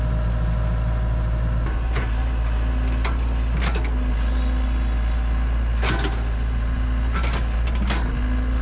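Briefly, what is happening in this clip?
Heavy equipment engine running steadily, with scattered sharp clanks and knocks.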